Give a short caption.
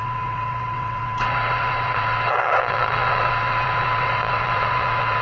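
A CB radio receiver's speaker playing a steady test tone from the injected signal-generator signal over a bed of receiver hiss and a low steady hum, while the IF coil L105 is being adjusted.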